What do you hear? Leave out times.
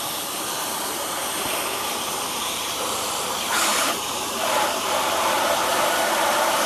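High-power hose spraying a jet of water into the fins of a heat pump condenser dryer's heat exchanger, a steady hiss and splash as it flushes lint and dirt through.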